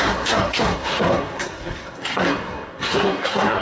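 Gunshots in an irregular string, about three in the first second and then sparser single shots, each with a short echo.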